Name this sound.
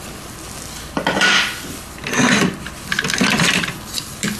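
toy train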